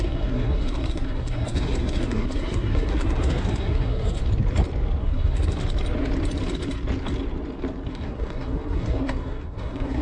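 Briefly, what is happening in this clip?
Wind rushing over a GoPro's microphone on a fast mountain-bike descent, mixed with the hardtail's tyres running on dirt and the bike rattling over bumps. It stays loud and steady.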